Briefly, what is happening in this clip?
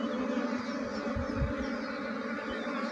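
Honey bee swarm buzzing with a steady hum as the bees settle into a wooden hive box on their own, a sign that the queen has gone in.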